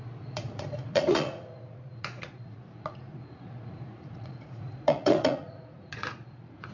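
Clanks and knocks as ingredients are tipped from plastic bowls into a stainless steel mixer-grinder jar. About eight separate knocks, each with a brief metallic ring, loudest around one and a half seconds in and again around five and a half seconds in, over a low steady hum.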